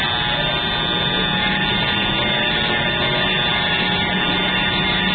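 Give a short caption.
Electric hair trimmer running with a steady hum as it cuts a design into short hair.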